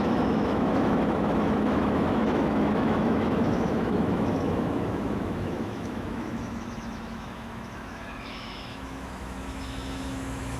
Montreal: Lachine Canal: Through the St. Catherine Lock - Lachine Canal: Through the St. Catherine Lock
This is a condensed piece that comes from a 25-minute recording of a ship passing through the St. Catherine lock of the St. Lawrence Seaway. These are the highlight sounds of the ship going from high to low water, recorded on May 15, 2003. The ships of the Seaway are larger than those in the former Lachine canal, but their movement through the lock is similar.